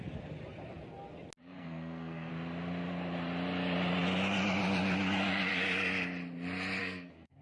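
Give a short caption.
Rally jeeps racing past on a sand track, one after another in short cut-together shots. Each engine revs hard and climbs in pitch through the gears, swelling as the jeep nears and fading as it goes. The shots end abruptly.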